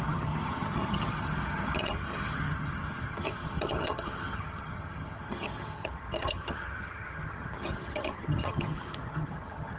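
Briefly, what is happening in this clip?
Irregular sharp metallic clinks of a hand tool being worked against a power steering pump pulley as the pulley is pressed onto its shaft, about a dozen clicks with a few quick clusters, over a low hiss.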